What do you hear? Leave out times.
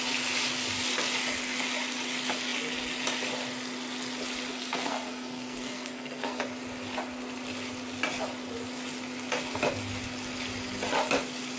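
Chicken pieces, sauce and vegetables sizzling in a nonstick wok while being stirred, with scattered scrapes and taps of the spatula against the pan.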